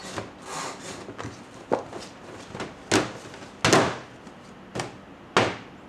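Hands degassing risen rye bread dough in a plastic tub, then lifting it out onto the counter: soft rustling with about four dull thumps and knocks of dough and hands against the tub and worktop, the loudest near four seconds in.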